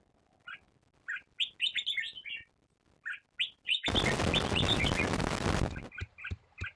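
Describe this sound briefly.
Birds chirping in short repeated bursts.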